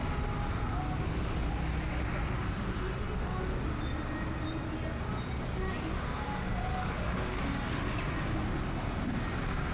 Zhongzheng St., 羅東鎮仁和里 - traditional market
Walking through the traditional market, Traffic Sound
Sony PCM D50+ Soundman OKM II
Luodong Township, Yilan County, Taiwan, 1 July 2014, 10:37